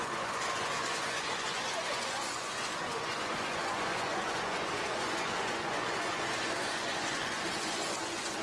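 O-gauge three-rail model trains running: a steady rolling clatter of wheels on the track as a pair of model diesel locomotives pulls a string of freight cars past.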